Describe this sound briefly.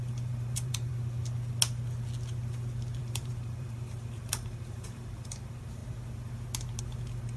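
Small scattered clicks and ticks of a hand screwdriver driving screws into 3D printer extruder hub parts, over a steady low hum.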